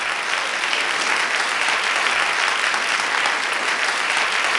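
Steady applause: a dense, even clapping of many hands with no single claps standing out.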